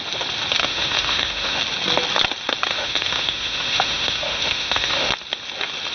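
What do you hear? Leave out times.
Banana pancake frying in a steep-sided pan over a flame: a steady sizzle with many scattered crackles and clicks.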